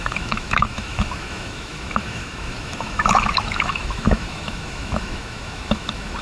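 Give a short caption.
Water sloshing and splashing against a camera held at the surface of a pool.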